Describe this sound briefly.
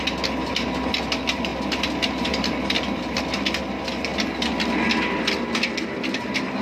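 Old diesel engine running steadily, driving a flour mill through flat belts and pulleys on a line shaft, with a rapid, continuous clatter from the belts and machinery.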